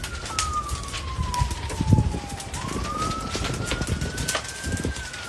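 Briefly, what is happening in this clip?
Emergency vehicle siren wailing in slow rises and falls.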